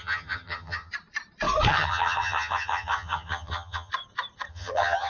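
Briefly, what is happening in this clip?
Rapid cackling.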